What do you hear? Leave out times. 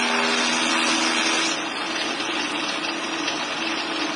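Small electric 220 V grass chopper (chaff cutter) running steadily while green palm fronds are fed into its blades.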